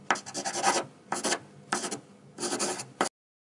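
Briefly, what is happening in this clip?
Pencil scratching across paper in about seven short writing strokes. After a brief pause comes a run of quick sharp ticks and scrapes as the pencil's eraser is worked on the paper.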